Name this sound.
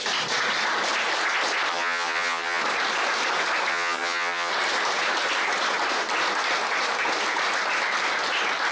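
applause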